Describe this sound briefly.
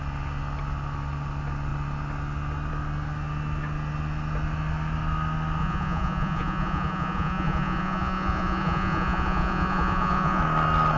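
Powered parachute's Rotax 447 two-stroke twin engine and propeller running steadily, growing louder as the craft comes closer.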